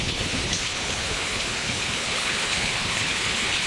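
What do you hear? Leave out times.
Heavy thunderstorm rain pouring down steadily.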